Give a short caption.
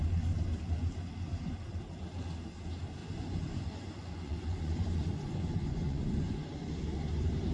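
Trawler-style motor yacht running past under power: a steady low engine drone with the rush of its bow wave and wake, and wind buffeting the microphone in gusts.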